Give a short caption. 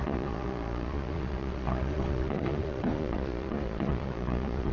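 Fireworks display.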